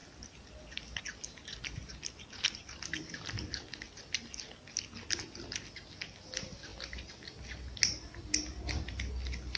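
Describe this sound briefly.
A cat eating soft food from a plate.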